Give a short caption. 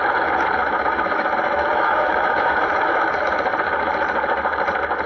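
Miniature ride-on model of a Class 08 diesel shunter running along the track: a steady, rapid mechanical clatter with a constant whine underneath.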